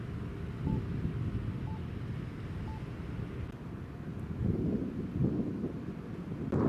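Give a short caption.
Outdoor ambience with wind rumbling on the camcorder's microphone, uneven and gusty.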